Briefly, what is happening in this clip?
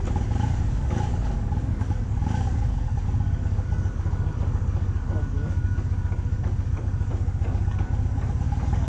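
BMW R 1200 C motorcycle's 1170 cc boxer-twin engine running steadily under way, mixed with heavy wind rumble on the mounted action camera.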